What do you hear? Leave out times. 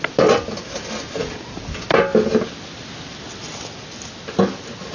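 Metal fire-pit wind shield clanking against the rocks of a stone fire ring as it is propped up.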